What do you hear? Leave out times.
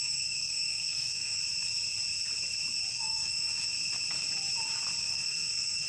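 Steady, high-pitched drone of forest insects, one unbroken pitch with overtones, over a low hum.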